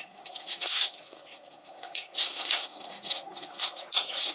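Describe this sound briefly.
Small brush scrubbing a wet, rusty air-compressor cylinder head in a metal tray: irregular bursts of scratchy strokes.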